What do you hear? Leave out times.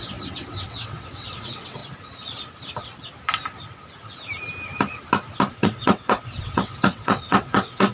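Young chicks peeping continually in short high chirps.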